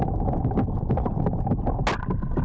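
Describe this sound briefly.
Water heard through an action camera held underwater: a muffled, continuous low rumble with many small clicks and knocks against the housing.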